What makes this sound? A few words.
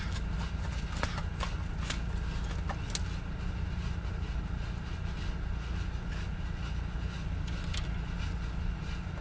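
car engine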